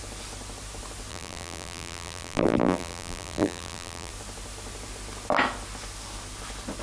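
Small cast-iron incense burner being handled on a wooden table: a short cluster of metal clinks as the lid comes off the pot about two and a half seconds in, then a single sharp knock as the lid is set down on the table about three seconds later, and a softer knock near the end. A faint low hum runs underneath.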